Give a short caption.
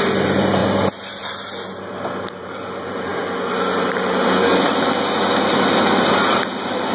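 CNC lathe with a Fanuc control running and turning a part: a steady hiss and whir of spindle and cutting.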